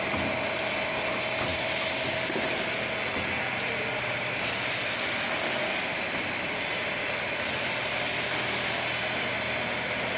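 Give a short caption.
Automatic preprocessor machine cycling.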